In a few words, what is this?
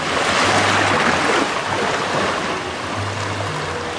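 waves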